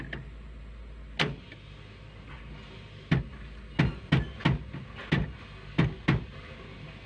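Foton FR150-7 crawler excavator's diesel engine running steadily, with a series of sharp knocks from the bucket and arm working in the mud: one about one and a half seconds in, then six more in quick, irregular succession over the next three seconds.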